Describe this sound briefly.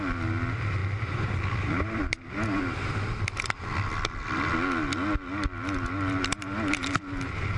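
Motocross bike engine heard from onboard, revving up and dropping back again and again as the rider accelerates out of and shuts off into corners.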